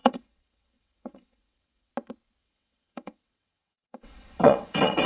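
Light taps and clinks of small china and cutlery during coffee-making: four short single taps about a second apart, then a louder run of ringing clinks about four seconds in.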